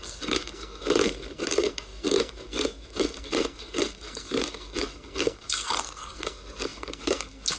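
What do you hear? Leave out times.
Close-up crunching and chewing of thin discs of hard clear ice, bite after bite.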